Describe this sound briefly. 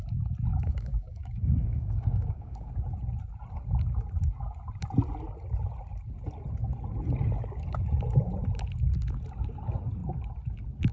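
Water recorded from underwater while snorkeling: a muffled, low rumble of moving water with scattered sharp clicks and knocks.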